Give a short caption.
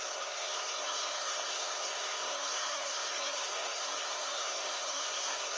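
Milling machine spindle running steadily while a corner-rounding cutter radiuses the edge of a small brass part: an even, high-pitched whine made of several fixed tones.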